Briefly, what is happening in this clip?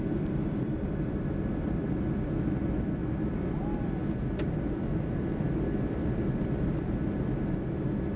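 Airbus A330's jet engines heard from inside the passenger cabin during the climb after takeoff: a loud, steady low noise with a faint steady whine above it. The sound cuts in abruptly a moment in.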